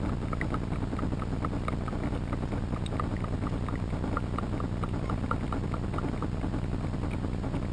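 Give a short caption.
Muffled underwater ambience recorded through a camera's waterproof housing: a steady low rumble with many faint, scattered clicks.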